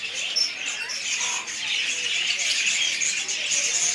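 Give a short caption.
Many caged lovebirds and other small birds chirping and chattering all at once in a dense, steady din.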